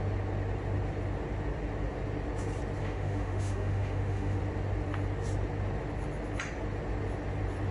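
Steady low room hum, with a few faint ticks and scratches from a pencil drawing on paper against a ruler.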